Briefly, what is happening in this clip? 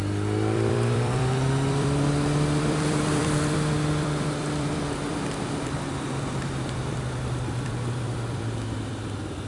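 Yamaha FZ1 Fazer's inline-four engine heard from the bike.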